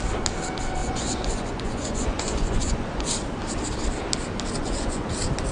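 Chalk writing on a blackboard: a run of short, irregular scratches and taps as letters are formed stroke by stroke.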